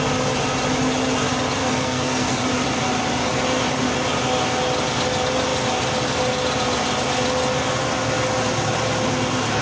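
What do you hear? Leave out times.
Tractor engines running steadily at working speed together with a forage harvester chopping corn for silage: a loud, even mechanical drone with a constant-pitch hum.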